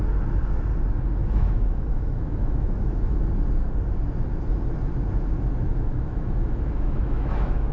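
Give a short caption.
Steady low rumble of a car driving at road speed, tyre and engine noise heard from inside the cabin.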